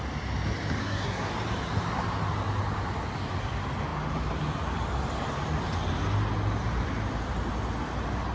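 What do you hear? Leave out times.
Road traffic on a busy street: a continuous rumble of passing vehicles.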